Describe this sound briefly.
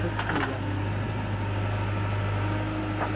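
JCB 3DX backhoe loader's diesel engine running steadily under load while the backhoe arm digs soil and dumps it into a tipper truck. A whine comes and goes as the arm works, with occasional sharp knocks.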